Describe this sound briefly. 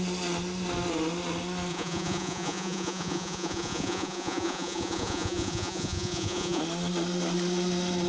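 Radio-controlled Ford Raptor truck rigged as a lawnmower, its motor humming steadily as it drives and mows across the grass.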